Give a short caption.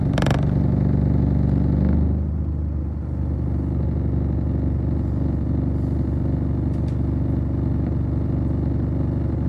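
Steady low running hum of a city bus standing at a stop, heard from inside the cabin.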